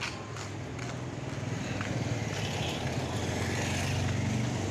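A small motor vehicle engine running close by. Its drone grows louder to a peak about four seconds in, then falls away near the end.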